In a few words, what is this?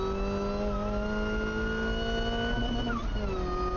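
car engine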